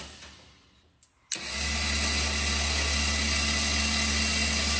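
Electric 5,000 lb winch motor, with its line doubled through a pulley, hoisting a vintage Dodge M37 wrecker boom. After a brief pause the winch switches on abruptly about one and a half seconds in and runs with a steady hum.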